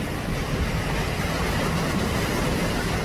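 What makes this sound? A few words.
wind and surf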